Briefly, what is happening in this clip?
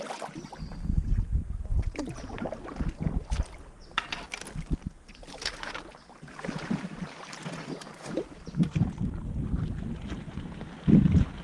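Kayak paddle strokes, with paddle blades dipping and splashing and water dripping off them in irregular strokes. Wind buffets the camera microphone for long stretches.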